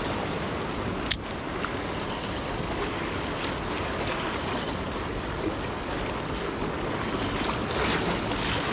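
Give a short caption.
Ocean surf washing onto the beach, with wind on the microphone.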